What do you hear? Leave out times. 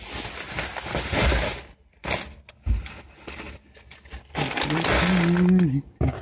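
Plastic grocery bags rustling as they are lifted and set down in a car's trunk, coming in several separate bursts with short knocks between quiet stretches.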